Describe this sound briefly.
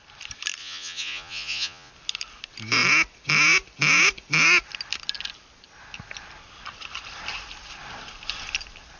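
Duck call blown in runs of hen-like quacks, very close and loud.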